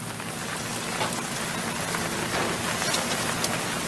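Burgers and hot dogs sizzling on a gas grill: a steady, crackling sizzle.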